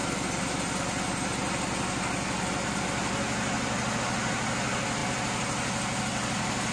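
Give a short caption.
Band sawmill running steadily, its blade sawing lengthwise through a burled log.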